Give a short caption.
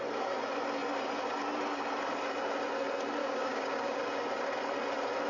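Saeco Minuto super-automatic espresso machine's built-in grinder grinding beans for a double shot.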